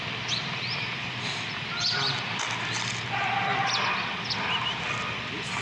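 Outdoor ambience with small birds chirping now and then, and a single sharp click about two and a half seconds in.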